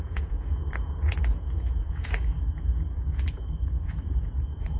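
Tabby kitten eating chunks of wet cat food from a pouch held in a hand: wet chewing clicks, irregular, about two a second.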